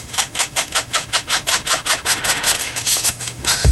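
Ink blending tool with a foam pad being dabbed quickly and repeatedly against paper and the ink pad, about seven faint strokes a second, stopping near the end.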